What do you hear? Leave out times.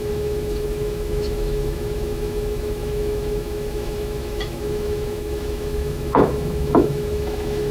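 A steady hum holding one clear tone.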